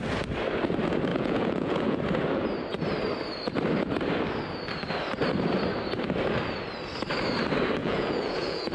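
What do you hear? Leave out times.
Fireworks going off in a dense, continuous barrage of bangs and crackling.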